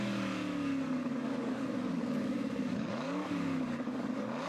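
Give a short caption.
Aston Martin V8 Vantage's V8 engine revved hard while parked: about six sharp blips through the exhaust, each rising quickly and falling slowly back toward idle.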